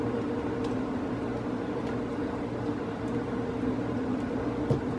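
Steady low hum of a running kitchen appliance, with a light tap about five seconds in.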